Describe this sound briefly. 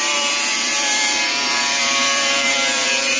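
Angle grinder running against sheet metal, its whine wavering up and down in pitch as the load on the wheel changes.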